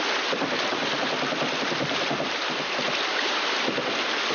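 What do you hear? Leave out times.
Water rushing steadily under a stand-up paddleboard as it shoots down a weir's boat slide.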